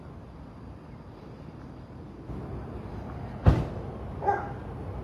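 A dog barks twice, about a second apart, over a steady background of outdoor street noise. The first bark is the louder and sharper of the two.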